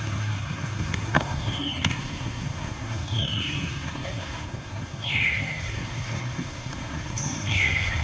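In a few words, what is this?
bird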